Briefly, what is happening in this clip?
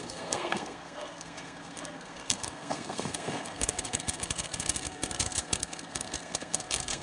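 Light metallic clicking and rattling of steel diesel fuel injector hard lines and their union nuts as they are unscrewed and handled by hand.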